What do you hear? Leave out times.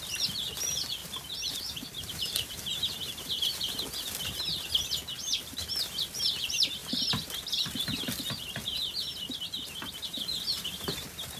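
A brood of baby chicks peeping without a break: many short, high chirps overlapping, with occasional soft taps.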